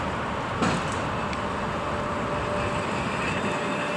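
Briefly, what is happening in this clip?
Passenger coaches of a train rolling past, their wheels rumbling and clattering on the rails and growing steadily louder as the train picks up speed, with faint high wheel squeals.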